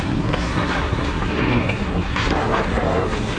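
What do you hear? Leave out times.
Downhill mountain bike at race speed over a rocky gravel track: heavy wind rush on the microphone over the rumble of tyres on loose stones, with frequent short knocks and clatter as the bike hits rocks.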